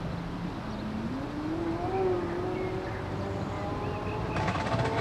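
5-inch-gauge live-steam model train running on its track: a tone that rises in pitch and then holds, then a fast run of clicks in the last second.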